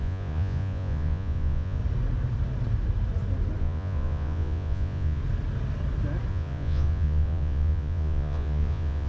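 Steady low rumble of outdoor urban background noise, the kind made by road traffic, with no distinct events.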